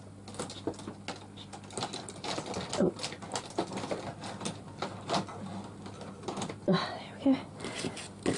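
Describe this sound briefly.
Small craft scissors snipping and cutting through thin white card, with the card rustling as it is handled and turned, and a quick run of snips late on.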